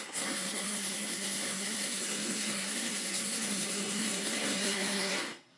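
Cordless drill, rotary only with no hammer action, running a small masonry bit into a glazed ceramic wall tile: a few short pulses of the trigger, then a steady run of about five seconds as the bit grinds through the glaze, stopping about five seconds in, with one more short burst near the end.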